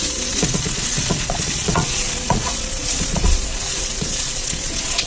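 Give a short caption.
Sliced onions and bell peppers sizzling in oil in a nonstick frying pan, with a wooden spoon stirring them and knocking against the pan in scattered taps.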